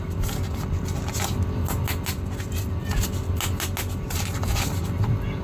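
Clear plastic blister tray and a plastic action figure being handled: the figure is lifted out of the tray, with light crackling and two quick groups of three sharp plastic clicks.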